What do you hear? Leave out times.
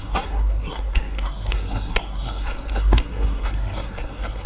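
Close-miked biting and chewing of a crispy sesame-coated fried glutinous rice ball (bánh cam): crunches and mouth clicks come again and again as the crust is bitten and chewed, over a steady low hum.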